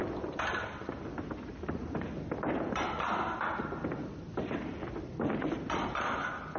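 Steel fencing blades striking and clinking against each other at an irregular pace, about a dozen contacts, some ringing briefly, mixed with dull thuds.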